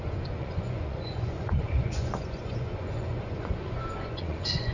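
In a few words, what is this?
ambient noise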